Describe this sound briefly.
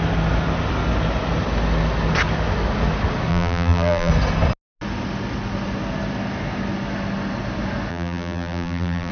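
Street traffic and engine noise: a steady low engine hum and rumble, broken by two short cuts.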